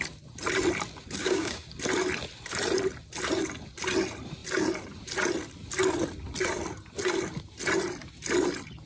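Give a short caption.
Hand-milking a Jersey cow.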